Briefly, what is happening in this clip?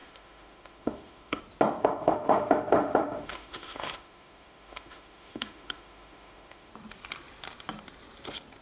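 Small hammer tapping a pin punch to drive a knurled pin into the new gear's shaft in a KitchenAid 5KPM5 stand mixer gearbox.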